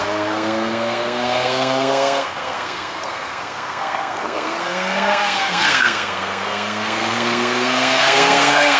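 VW Lupo engine pulling hard through a slalom. The revs climb for about three seconds, drop, rise and fall briefly, then climb again for about three seconds and fall near the end. Tyres squeal in the turns, loudest about five and a half seconds in and near the end.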